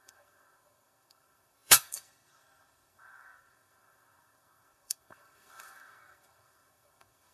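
A single shot from a moderated FX PCP air rifle, a sharp crack followed about a quarter second later by the smack of the pellet striking the rabbit. A sharp click comes about three seconds later.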